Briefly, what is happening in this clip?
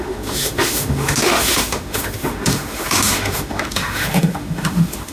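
Hard plastic vacuum hose attachments being handled and pushed together: irregular clicks and knocks, a few of them sharper and louder.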